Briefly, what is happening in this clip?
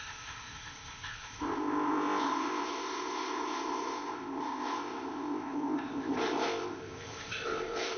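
Great Smoky Mountains Railroad No. 1702, a USATC S160 2-8-0 steam locomotive, blowing its chime steam whistle as it approaches.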